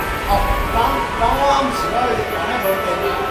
Metropolitan Park Station - In the station platform
In the station platform, Sony ECM-MS907, Sony Hi-MD MZ-RH1
高雄市 (Kaohsiung City), 中華民國, 29 March 2012